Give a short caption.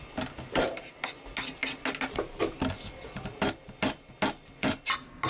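Knife tapping and scraping against a cutting board as a milkfish (bangus) is cleaned, in irregular sharp clicks throughout.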